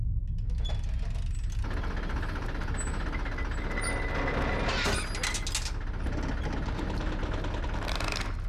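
Mutoscope being cranked, its reel of picture cards flicking past in a fast, continuous clatter over a low rumble, growing busier about five seconds in and again near the end.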